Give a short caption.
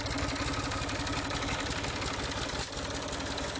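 The diesel engine of a 1985 Štore Fiat 504 tractor idling steadily, with an even run of firing pulses.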